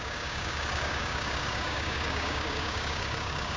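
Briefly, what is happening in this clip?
Farm tractor engine running steadily.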